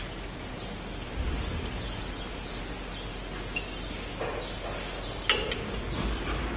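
A few sharp metallic clicks and light scraping of a steel pick working at a stuck snap ring in the pin bore of a hydraulic cylinder eye, the loudest click about five seconds in.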